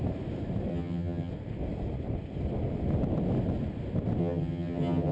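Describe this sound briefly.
Wind buffeting the microphone of a bike-mounted camera on a road bike moving at speed, a loud, gusty low rumble that rises and falls.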